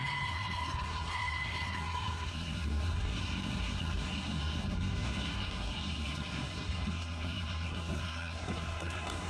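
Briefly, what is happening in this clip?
A 2001 Dodge Dakota's 4.7-litre V8 catching and running at idle, on its first start after a transmission shift-kit install and fluid refill.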